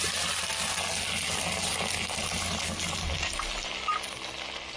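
Hot ghee with fried cashews and raisins tipped into a pot of mutton stew, sizzling sharply, then dying away about three and a half seconds in.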